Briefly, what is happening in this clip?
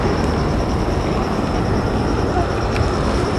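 Insects chirping in a steady, high, pulsing trill over a low, even city rumble.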